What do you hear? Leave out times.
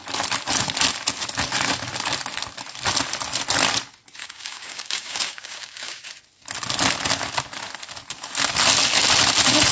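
Small plastic sachets of diamond painting drills crinkling and rustling in uneven bursts as they are handled and packed back into their bag.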